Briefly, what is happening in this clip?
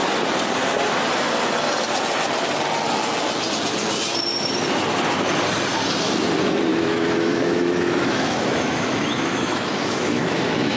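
A procession of many motorcycles riding past, a steady engine rumble.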